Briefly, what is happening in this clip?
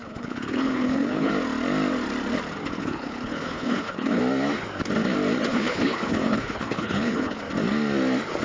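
Dirt bike engine revving up and down over and over while riding over rock, with some clatter.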